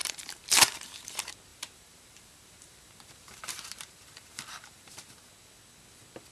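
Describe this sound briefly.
A baseball card pack's wrapper being torn open.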